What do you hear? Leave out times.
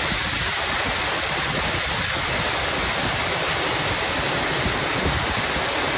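Waterfall pouring into a rocky pool, a steady full rush of falling water.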